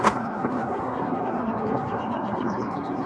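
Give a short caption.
Puppy pads being handled and spread on a tile floor: soft rustling with a few light taps.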